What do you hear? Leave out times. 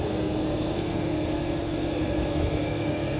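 Wheel-lift tow truck's engine running as the truck backs up to a car.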